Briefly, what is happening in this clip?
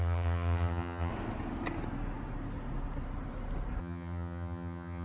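Cabin noise of a car being driven.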